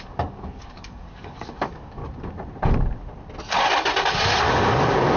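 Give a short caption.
Front suspension of a 2011 Toyota 4Runner heard from underneath the truck: light knocks and clicks.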